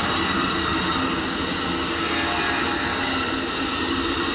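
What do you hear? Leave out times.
Amtrak Auto Train's Superliner bilevel passenger cars rolling past at speed: a steady rumble and hiss of wheels on rail.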